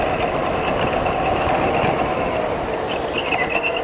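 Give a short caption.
Electric go-kart running at speed, heard from on board: a steady motor whine over tyre and chassis noise.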